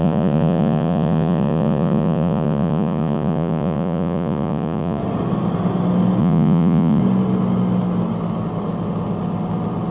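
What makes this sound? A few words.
truck engine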